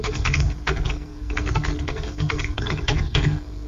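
Computer keyboard being typed on: a quick, irregular run of faint key clicks.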